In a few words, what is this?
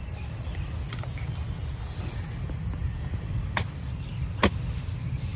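hoe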